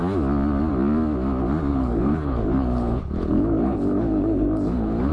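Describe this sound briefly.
Dirt bike engine pulling up a steep, rutted dirt hill climb, its revs repeatedly rising and falling as the throttle is worked.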